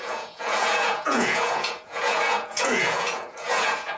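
A man breathing hard and rhythmically through cable reps, a rasping breath about every second, some with a short falling grunt.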